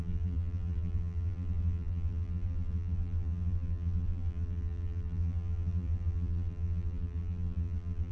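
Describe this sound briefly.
Diesel engine of a Tadano ATF 180G-5 all-terrain crane, heard from inside the operator's cab, running steadily.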